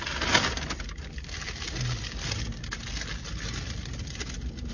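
Paper fast-food wrappers rustling and crinkling as they are handled, loudest in the first half-second, over a steady low hum.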